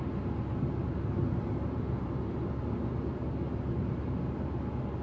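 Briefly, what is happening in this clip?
Steady low rumble of a car travelling at motorway speed.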